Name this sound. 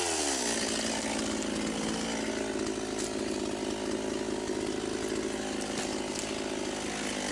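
chainsaw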